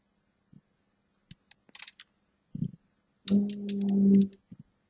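A few faint computer keyboard clicks, then a person holds one steady hum for about a second, growing louder, a little past halfway.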